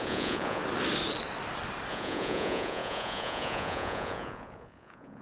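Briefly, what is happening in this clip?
Electric motor and propeller of an R-Planes Pioneer FPV plane, heard from the onboard camera. A high whine rises and falls with the throttle in three surges.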